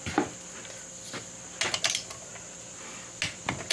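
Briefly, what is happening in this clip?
Scattered sharp metallic clicks and clinks, about a dozen at irregular intervals, as steel bolts and a socket tool are handled and the bolts are started into an engine's crankcase cover.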